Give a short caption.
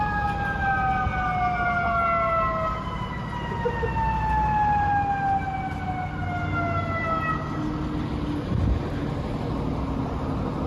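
Fire truck sirens sound in short rising arcs.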